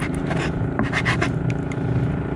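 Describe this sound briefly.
Kitchen knife slicing and chopping a raw mullet fillet on a plastic cutting board: irregular scrapes and taps of the blade on the board, over a steady low hum.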